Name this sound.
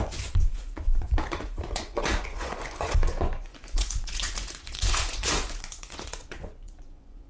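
plastic wrapper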